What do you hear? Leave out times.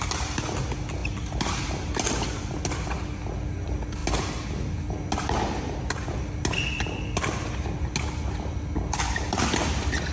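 Woven sepak takraw balls being kicked against rebound nets and bouncing off the court floor.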